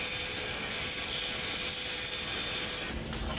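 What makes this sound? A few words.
bandsaw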